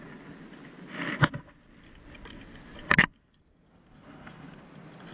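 Two sharp knocks about a second and a half apart, each with a short clatter before it, over faint background noise.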